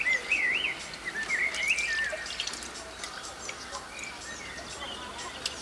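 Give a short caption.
Small birds chirping and warbling, with light splashes and drips of water as a small net is dipped in a metal tub of water.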